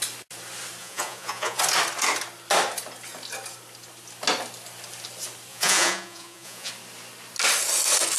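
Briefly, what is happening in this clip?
A countertop microwave oven: clicks and knocks as the door is shut and the keypad pressed.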